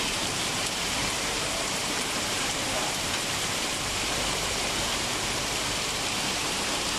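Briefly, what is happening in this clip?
Steady monsoon rain falling on concrete rooftops, an even hiss that does not change.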